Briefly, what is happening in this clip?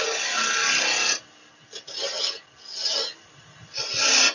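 Turning tool cutting a spinning ash spindle on a wood lathe.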